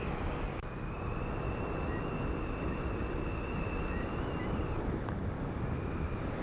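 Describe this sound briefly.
V-twin motorcycle riding along in gear, its engine drone buried under heavy wind rush on the helmet-camera microphone, with a thin steady high whine on top.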